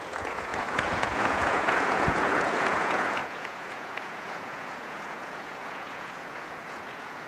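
Audience applauding at the end of a speech, loudest for the first three and a half seconds, then dying down to a steadier, quieter clapping.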